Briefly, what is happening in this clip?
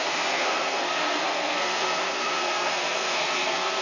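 An electric fan motor, of the vacuum-cleaner or blower kind, running steadily: a continuous rush of air with a constant high whine.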